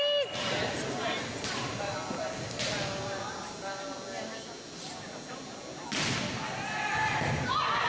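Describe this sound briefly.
Volleyball being struck in a gym: a few sharp thuds.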